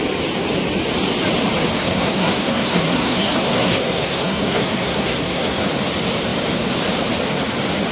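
Floodwater rushing through a concrete-lined canal: a steady, even rushing hiss.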